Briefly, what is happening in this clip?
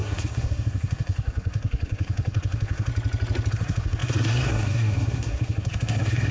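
A small engine running steadily up close, with fast even firing pulses.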